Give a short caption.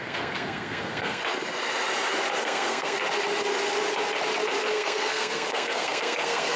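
Electric trains at a station platform.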